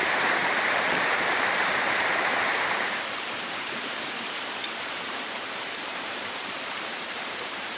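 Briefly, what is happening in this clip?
Steady rush of river rapids pouring over rocks.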